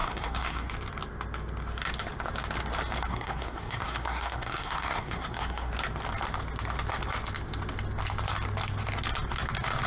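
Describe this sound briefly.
Paper rustling and crinkling as it is handled, with scattered small clicks.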